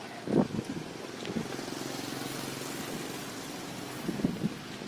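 Street traffic with a vehicle engine passing close by, its hum and tyre noise swelling through the middle and then easing off. There are two brief louder sounds, about half a second in and near the end.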